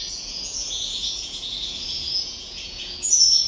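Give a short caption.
Aviary finches, goldfinches among them, twittering and chirping in quick, high-pitched phrases without a break.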